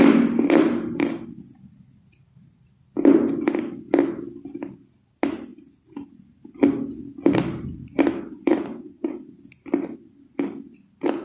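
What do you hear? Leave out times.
Close-miked chewing of a mouthful of orange chalk.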